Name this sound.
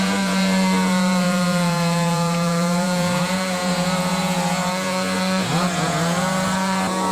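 chainsaw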